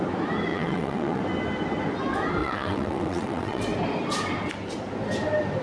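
Steady rumbling noise with faint voices in the background.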